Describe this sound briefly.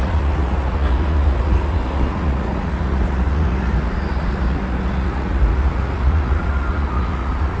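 Urban outdoor background noise: a steady low rumble of the city, like distant traffic.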